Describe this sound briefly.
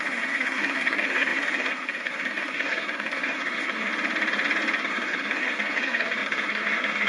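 Super 8 film projector running.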